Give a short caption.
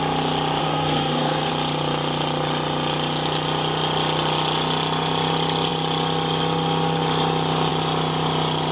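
Ford mud-bog truck's engine running at steady, held revs while the truck sits bogged down in deep mud, its pitch barely changing.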